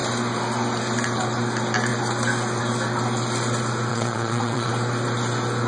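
Steady low electrical hum over an even hiss, with a few faint clicks.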